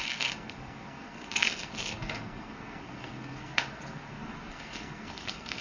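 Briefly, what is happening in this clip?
Thick pomelo rind being pried and torn away from the fruit by hand: short scratchy tearing noises at irregular intervals, with a couple of sharp clicks.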